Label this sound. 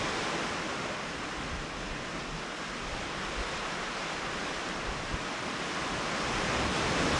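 ocean waves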